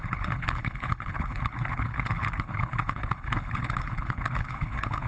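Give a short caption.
Axial AX10 Deadbolt RC truck's electric motor and geared drivetrain whining steadily as it drives through snow, heard from a camera mounted on the truck itself.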